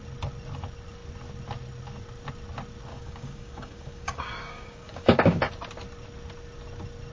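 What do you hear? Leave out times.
Scattered sharp clicks and snaps of hand tools on electrical wire, as wire cutters clip the wires to length.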